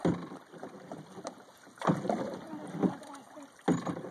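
Canoe paddles stroking through the water, with four sharp splashes a second or so apart, the loudest near the end.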